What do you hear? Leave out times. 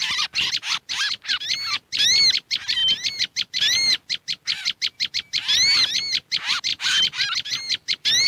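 Bird-lure recording of an olive-backed tailorbird (prenjak lumut) in agitated alarm chatter, mixed with mangrove whistler and other small songbird calls. Fast, repeated high chirps and arched call notes.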